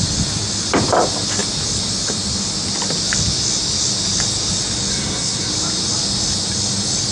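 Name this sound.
hose water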